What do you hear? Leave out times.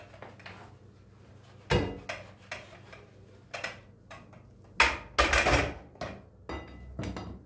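Dishes being handled at a kitchen sink: kitchenware, a pot lid and a plastic container clinking and knocking against a glass bowl and the sink in short, irregular clatters.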